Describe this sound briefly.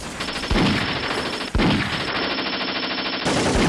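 Loud, sustained automatic rifle fire: rapid bursts of shots following one another with only brief pauses.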